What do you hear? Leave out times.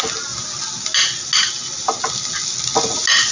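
Garlic and red onion sizzling in hot fat in a stainless steel pan, with a metal ladle scraping and clinking against the pan as it stirs.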